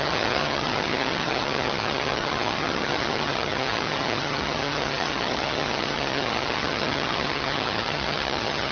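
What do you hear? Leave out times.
River water spilling over a curved stone weir in a white cascade: a steady rush of falling water.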